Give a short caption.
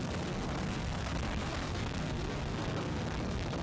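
Harley-Davidson Sportster Iron 883's air-cooled V-twin running at road speed, with heavy wind noise on the microphone.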